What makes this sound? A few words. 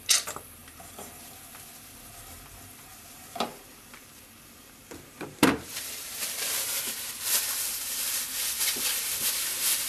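frying oil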